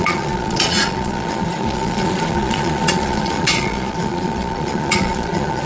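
Onion pakoras sizzling steadily in hot oil in a wok, with about six sharp taps and scrapes of a spatula against the pan as they are turned.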